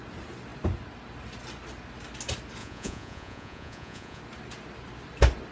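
Kitchen handling sounds from a metal spoon and a jar of Alfredo sauce over a pizza pan: a few light clicks and knocks, then one much louder knock about five seconds in.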